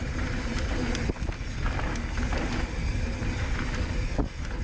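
Polygon Square One mountain bike descending fast over rough dirt and rock: a steady rush of wind on the microphone and tyre rumble, with sharp knocks from the bike hitting rocks about a second in and again near the end.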